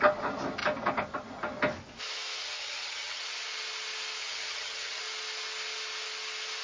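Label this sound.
router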